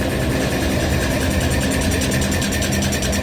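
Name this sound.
paper converting machine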